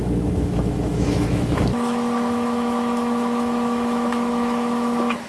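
Steady low electrical hum that changes about one and a half seconds in to a higher, steady buzzing tone, with a few faint clicks; the sound cuts out abruptly near the end.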